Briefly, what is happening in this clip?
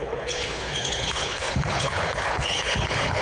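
Basketball game sounds on a gym court.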